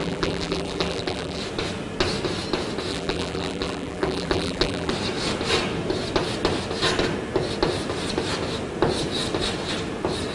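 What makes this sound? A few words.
chalk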